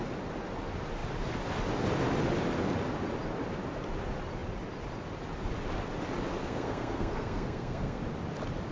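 Ocean water washing and lapping against a pier in a steady wash, swelling briefly about one and a half seconds in.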